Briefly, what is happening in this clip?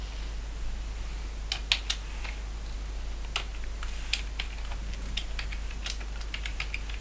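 Computer keyboard typing: faint, irregular keystrokes, a few of them clustered together.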